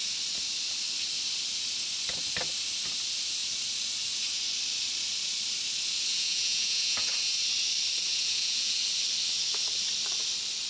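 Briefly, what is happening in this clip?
A dense, steady, high-pitched chorus of forest insects.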